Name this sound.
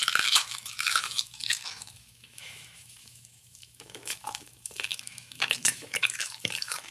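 fried chicken chewing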